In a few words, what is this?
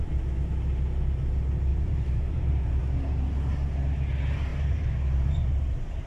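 truck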